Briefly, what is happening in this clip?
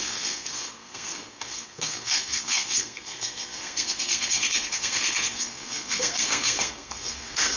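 Hands patting and rubbing aftershave lotion onto the face and neck: a faint run of light, irregular pats on wet skin with rubbing in between.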